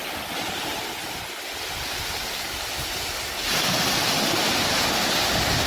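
Small waves breaking and washing up a flat sandy beach, a steady hiss that grows louder about four seconds in, with wind rumbling on the microphone.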